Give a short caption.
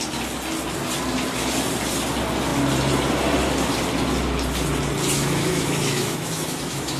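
Water from a garden hose pouring over a shampooed monkey and splashing off a plastic chair onto the wet floor, a steady running and splashing.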